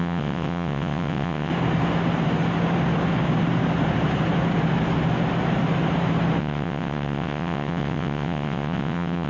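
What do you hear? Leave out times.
KiHa 75 diesel railcar's engine idling while the train stands at a platform, heard from inside the car as a steady low hum that does not change.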